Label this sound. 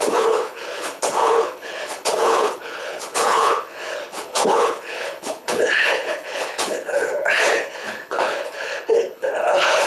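breathing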